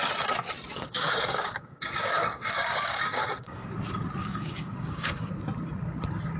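A shovel scooping stony earth three times, each stroke a noisy scrape of soil and gravel. Then a quieter, steady outdoor background with a few faint clicks.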